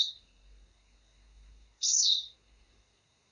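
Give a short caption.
A small songbird calling.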